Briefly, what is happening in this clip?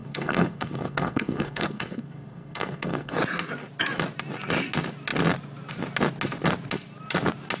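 Chalk writing on a blackboard.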